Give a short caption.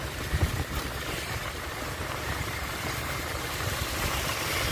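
Steady engine and traffic noise heard while riding along a city street, with wind rumbling on the microphone.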